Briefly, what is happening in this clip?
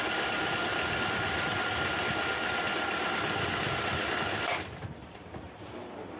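Acme 565 free-arm domestic sewing machine.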